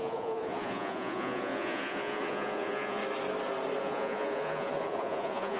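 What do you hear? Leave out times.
Pro Late Model race cars' V8 engines running hard around a short oval, the engine note dropping several times as the cars slow for the turns and climbing again down the straights.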